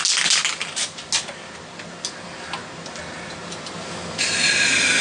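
A few light clicks and taps, then, about four seconds in, an aerosol can of Tri-Flow lubricant spraying a steady hiss for about a second at the outboard's carburetor.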